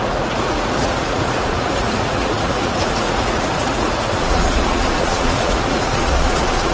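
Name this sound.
frying batter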